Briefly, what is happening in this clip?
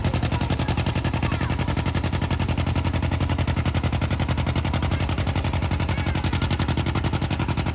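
John Deere two-cylinder tractor engine working hard under load, pulling a weight-transfer sled, its exhaust popping in a rapid, steady beat.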